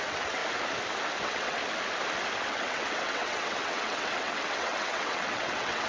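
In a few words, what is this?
river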